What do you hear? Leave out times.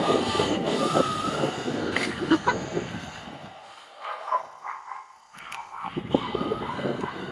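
Traxxas Slash and Rustler RC trucks driving on a paved street, their motors whining up and down in pitch over tyre noise, in bursts with short lulls.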